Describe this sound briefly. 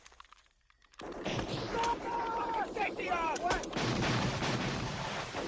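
Heavy automatic gunfire in long, dense bursts.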